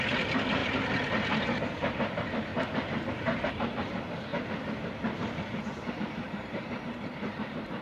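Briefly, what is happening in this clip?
Steam locomotive passing under power, its exhaust chuffing in a rapid, even beat.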